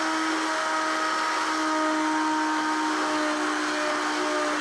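Router motor on a multi-router mortising machine running at full speed, a steady high whine with a rushing noise, as the bit is levered into a wooden leg to cut a mortise.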